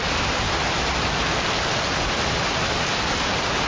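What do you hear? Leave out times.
Heavy rain pouring onto a paved courtyard: a steady, even hiss that does not let up.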